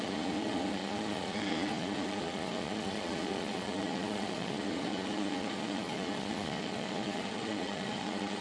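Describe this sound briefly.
2012 SMW traction elevator car travelling down its shaft, heard from inside the car: a steady hum from the drive.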